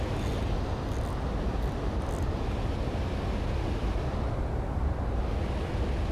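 Steady rushing noise of wind buffeting the microphone over flowing water, with a few faint high ticks in the first couple of seconds.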